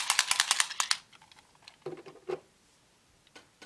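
Hard plastic toy Full Bottle (Kamen Rider Build Cake Full Bottle) rattling rapidly as it is shaken by hand, a dozen or more clicks a second, stopping about a second in. A few faint knocks follow.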